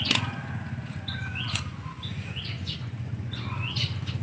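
A bird chirping over and over, short rising calls about once a second, above a steady low hum.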